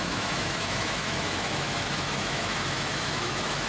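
Steady rush of water flowing through the pipework of a rainwater filter rig, with the drain valve shut. A lower rumble joins in right at the start and holds steady.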